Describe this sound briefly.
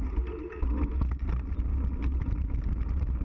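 Wind buffeting the microphone of a handlebar-mounted action camera, with tyre and trail rumble from a mountain bike riding a dirt jump trail.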